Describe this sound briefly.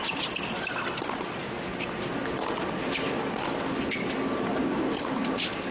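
A tennis rally on a hard court.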